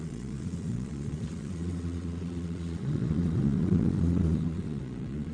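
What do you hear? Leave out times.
Road and engine noise heard inside a moving taxi's cabin.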